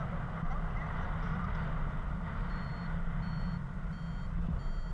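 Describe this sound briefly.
Wind rushing over the microphone in flight.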